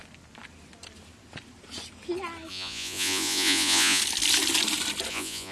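Water running from an outdoor standpipe tap onto hands and the concrete basin below, coming on loud about three seconds in and easing off near the end.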